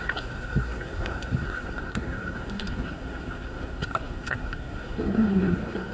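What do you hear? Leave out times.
Underwater gurgling of scuba divers' exhaled bubbles, coming in occasional louder swells, over a steady high hum with scattered clicks.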